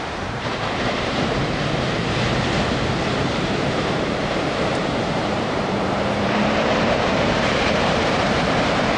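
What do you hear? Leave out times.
Small ocean waves breaking and washing up a beach.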